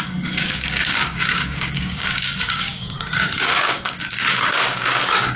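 A foil snack packet crinkling as it is handled and cut open across the top with scissors: scattered short crackles and snips, a cluster of them a little before the end.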